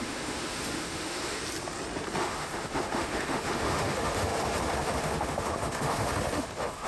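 Rustling and crackling of freshly picked black pepper spikes and peppercorns being handled during threshing. It is dense from about two and a half seconds in, with a few louder scuffs near the end.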